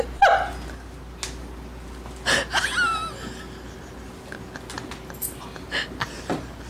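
Mostly quiet room broken by a few short vocal noises from a child reacting in disgust to the taste of sardine: a sharp sound about half a second in and a brief whiny sound with falling pitch about three seconds in. Scattered light clicks follow.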